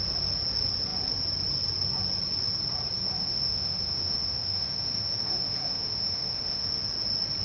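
Insects droning in one steady, unbroken high-pitched tone, over a faint low steady hum.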